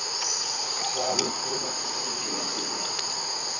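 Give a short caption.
Steady high-pitched drone of a forest insect chorus, holding two even pitches without a break, with scattered faint clicks over it.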